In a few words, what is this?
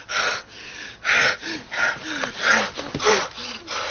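breathing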